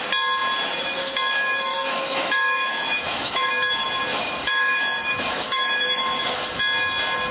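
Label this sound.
steam locomotive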